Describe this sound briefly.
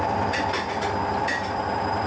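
Hoover Dynamic front-loading washing machine spinning a slightly unbalanced load.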